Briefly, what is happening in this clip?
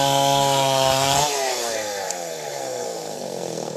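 Stihl MS 070 two-stroke chainsaw cutting through a kapok log.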